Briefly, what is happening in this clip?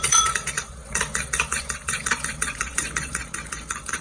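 A spoon beating an egg, oil and semolina mixture in a bowl for semolina dumplings, ticking against the bowl in quick, even strokes.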